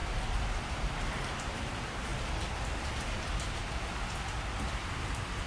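Steady rain from a rainstorm: an even hiss with a few faint sharp drip ticks.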